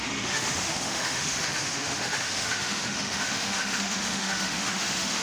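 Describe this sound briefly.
Passenger train's coaches rolling past on the rails: a loud, steady rumble of wheels and carriages.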